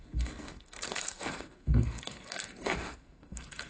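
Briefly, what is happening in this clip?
Green slime being stretched, squeezed and kneaded by hand: irregular sticky crackles, pops and tearing sounds as it pulls apart and is pressed down.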